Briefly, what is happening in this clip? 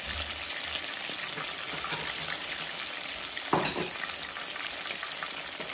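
Chicken wings deep-frying in hot oil, a steady dense crackling sizzle: the first fry of a double fry meant to make them crunchy.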